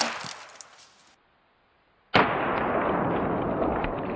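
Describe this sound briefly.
A .45 ACP pistol, a Para Ordnance 1911, fires a single shot.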